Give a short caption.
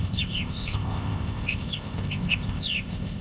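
Young chickens peeping.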